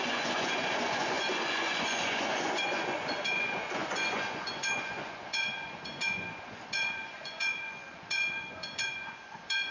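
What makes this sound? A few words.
crossing bell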